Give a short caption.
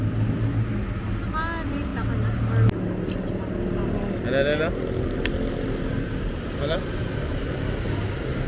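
Steady low rumble of city road traffic.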